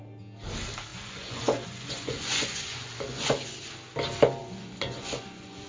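Rice vermicelli and prawns sizzling in an aluminium wok, starting about half a second in, while a wooden spatula stirs and tosses them, scraping and knocking against the pan several times.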